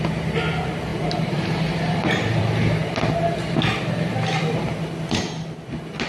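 An aari hook needle punches through fabric stretched tight on an embroidery frame while glass beads are stitched on one at a time. It gives about six sharp taps at uneven intervals, over a steady low hum.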